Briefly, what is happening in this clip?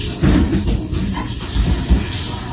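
A Cavalier King Charles Spaniel licking and nosing about on a cushioned dog bed, with a few soft thumps as she moves.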